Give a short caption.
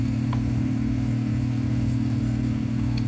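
Steady low electrical hum from a television playing back an old videotape, with a few faint soft ticks scattered through it.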